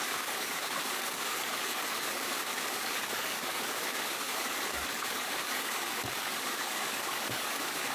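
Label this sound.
running water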